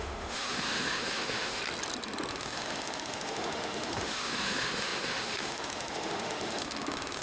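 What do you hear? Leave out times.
Spinning reel cranked steadily against the pull of a hooked red sea bream, its gears giving a continuous mechanical whirr with a few light clicks.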